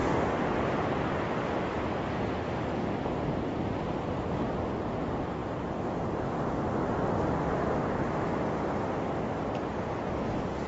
Chenggong Township, Taitung County - Sound of the waves
The weather is very hot, Sound of the waves
Zoom H2n MS +XY
8 September 2014, 11:36